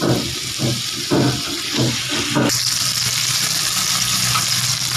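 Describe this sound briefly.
Potato chunks frying in oil in a kadai.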